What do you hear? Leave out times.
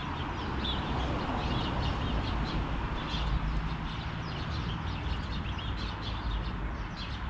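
Small songbirds chirping in short, scattered calls over a steady background of outdoor noise.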